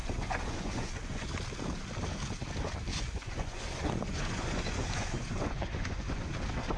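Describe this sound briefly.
Wind buffeting the microphone of a camera riding down a forest trail on a mountain bike, a loud, steady rumble with trail noise mixed in. It drops out sharply for a moment a few times.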